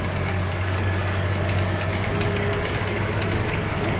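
Diesel engine of a heavy truck or bus running steadily while driving, heard from inside the cab as a low, even drone, with light rattling from the cab.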